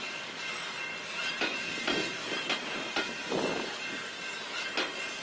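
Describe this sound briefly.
Freight train's covered hopper cars rolling over a grade crossing, their wheels click-clacking over a noisy rail joint in sharp, repeated clacks over a steady rolling rumble.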